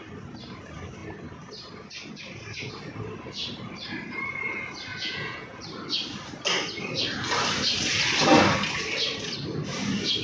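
Small birds chirping in short, repeated high notes that grow busier, with a loud burst of rushing noise about seven and a half seconds in.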